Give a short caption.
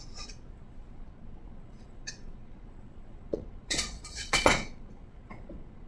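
Metal measuring spoon and baking powder can clinking and tapping as baking powder is spooned into a stainless steel mixing bowl: a scatter of short clinks.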